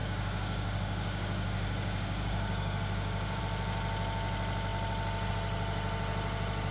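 Diesel engine of a Mahindra compact tractor running steadily at low speed while its front loader holds a raised water tank, with a thin steady whine joining about two seconds in.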